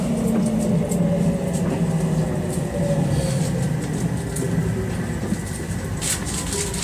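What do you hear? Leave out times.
Tokyu 3000 series electric train heard from inside the car: steady running rumble of wheels and motors.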